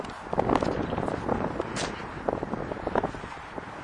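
Footsteps crunching on gravel in irregular steps, mixed with wind noise on the microphone.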